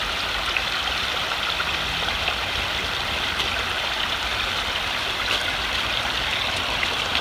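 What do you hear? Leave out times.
Shallow rocky creek running over stones, a steady even wash of water.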